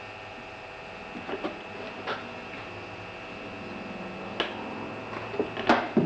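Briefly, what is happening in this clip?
Scattered light knocks and taps from handling a bottle of engineer's ink and an axe clamped in a metal filing jig at a workbench.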